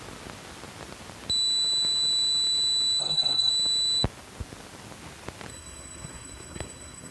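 A steady high-pitched beep tone, a little under three seconds long, that starts about a second in and cuts off abruptly. Around it are the faint hiss and scattered clicks of an old film soundtrack running through its leader.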